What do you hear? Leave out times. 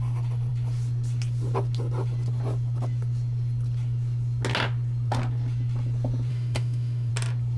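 Pencil lead scratching across paper in short sketching strokes.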